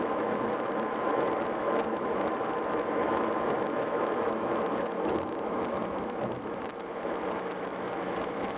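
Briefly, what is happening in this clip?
Steady road and tyre noise of a car driving at highway speed, heard from inside the cabin.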